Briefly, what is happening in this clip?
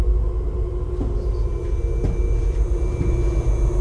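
A low, steady rumble with faint held tones above it: an ominous horror-film ambience drone, with a few soft knocks that fit footsteps.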